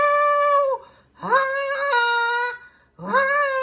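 A woman belting three long, high held notes without words, each about a second long, with short breaths between them.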